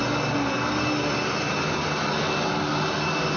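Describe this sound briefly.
Commercial upright vacuum cleaner running steadily as it is pushed over carpet for a dry pre-vacuum, a loud motor hum under a high whine, its tone wavering slightly with the strokes.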